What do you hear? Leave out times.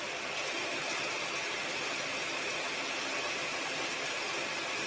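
Electric hand mixer running steadily at one speed, its beaters whipping eggs and sugar in a bowl, with an even whir that has a high edge to it.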